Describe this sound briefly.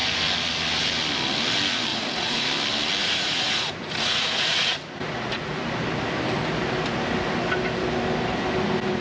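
A power tool running in long stretches with a steady whirring hiss, running nuts onto the exhaust pipe studs.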